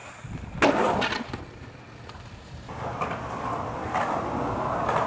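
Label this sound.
skateboard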